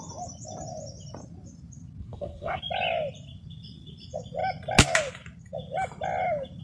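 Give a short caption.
Spotted dove cooing.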